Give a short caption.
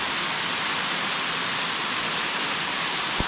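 Rushing water of a gorge waterfall: a steady hiss that slowly grows louder.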